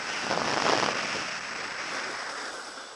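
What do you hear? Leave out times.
Skis sliding over groomed snow.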